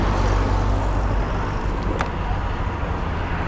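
Yamaha NMAX 155's single-cylinder scooter engine idling steadily, with traffic noise around it. A single sharp click about three and a half seconds in.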